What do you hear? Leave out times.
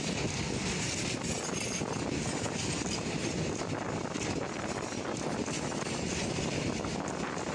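Loaded coal wagons of a freight train rolling past close by: a steady rumble of wheels on rail, thick with short clicks and knocks.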